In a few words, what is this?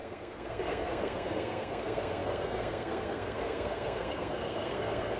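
airliner cockpit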